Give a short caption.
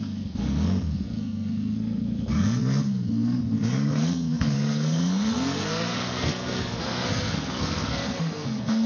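Off-road 4x4's engine revving hard, its pitch repeatedly climbing and dropping as the throttle is worked on and off.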